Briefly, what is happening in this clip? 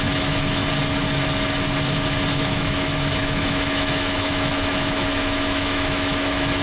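Steady, even hiss with a constant low hum, unchanging throughout and with no distinct clicks or knocks.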